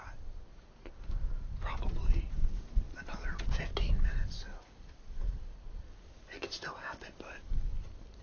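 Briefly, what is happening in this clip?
A man whispering in hushed stretches, with low rumbles under it at times.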